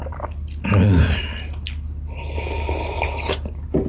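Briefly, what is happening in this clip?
A man slurping broth from a glass bowl held to his lips, heard close up.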